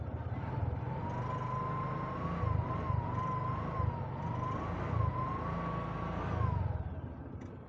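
A TVS King bajaj's single-cylinder four-stroke engine running, held at raised revs with a wavering whine over it, then easing off about six and a half seconds in. A sharp click near the end.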